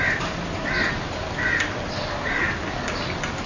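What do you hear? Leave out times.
Fulvous-breasted woodpecker pecking at a tree trunk: a scatter of sharp taps on wood.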